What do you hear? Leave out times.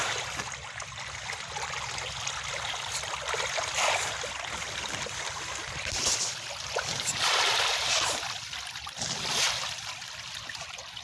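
A dense school of fish thrashing and splashing at the water surface.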